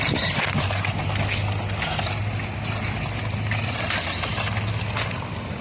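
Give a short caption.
Battery-powered RC toy monster truck running over sandy, gritty ground.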